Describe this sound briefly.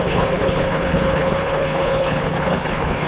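Heavy diesel engines of earthmoving machinery running, their pitch rising and falling several times as they rev and take load.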